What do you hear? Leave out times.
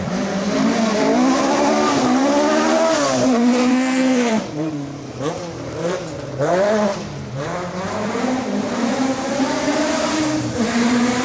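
Historic rally cars driven hard through a gravel forest stage: the engine pitch rises and falls repeatedly with gear changes and lifts off the throttle as the cars pass.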